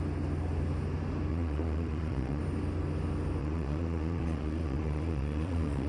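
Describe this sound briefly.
Giken Silent Piler sheet-pile press-in machine and its diesel hydraulic power unit running with a steady, low engine drone.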